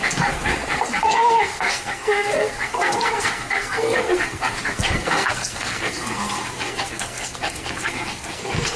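Small pet dogs panting and moving about, with a few short, faint squeaks and scattered light clicks and taps.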